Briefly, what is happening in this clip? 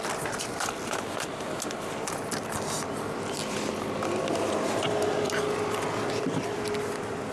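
Clicks, knocks and rattles of a Cybex Priam baby stroller being folded, taken apart and loaded into a car's trunk.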